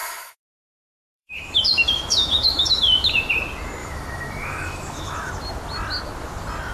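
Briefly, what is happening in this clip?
Songbirds singing: a quick run of chirps falling in pitch.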